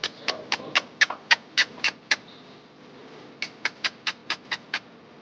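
Dog at play giving a rapid series of short, high-pitched yips, about four a second: about eleven in a row, a pause of just over a second, then seven more.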